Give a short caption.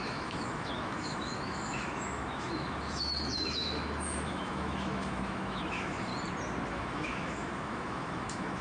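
Small birds chirping and calling in short, scattered bursts of high notes, over a steady background hiss.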